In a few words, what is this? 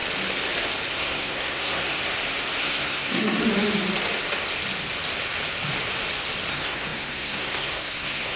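paper rustling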